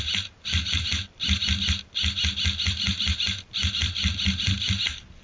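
Airsoft electric rifle firing in five rapid bursts of about ten shots a second, with short pauses between them; the firing stops near the end.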